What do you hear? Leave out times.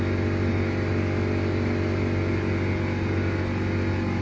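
Air compressor running steadily while a tyre is inflated through a clip-on chuck, with a few short clicks and hisses on top.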